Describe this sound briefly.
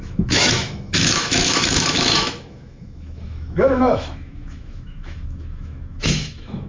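Pneumatic impact wrench hammering a push mower's blade bolt tight: a short burst.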